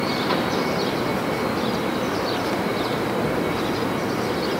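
Steady outdoor background noise, an even hum with a faint steady high tone through it and a few faint high chirps.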